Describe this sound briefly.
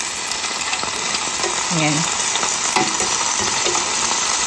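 Marinated pork skewers sizzling on the hot grate of a Ninja Foodi indoor grill. Metal tongs click and clack against the grate and pot as the skewers are turned.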